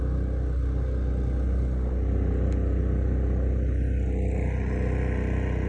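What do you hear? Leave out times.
Predator 212cc single-cylinder four-stroke engine driving a long tail mud motor, running steadily at speed.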